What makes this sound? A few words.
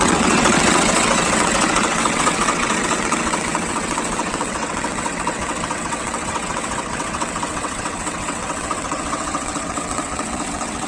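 tractor engine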